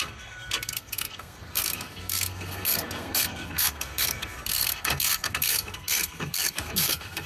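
Hand ratchet clicking in quick runs of ticks as it unscrews a front brake caliper bolt.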